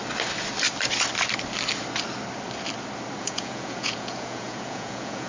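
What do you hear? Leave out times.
Paper sticker sheet being handled and stickers peeled off it.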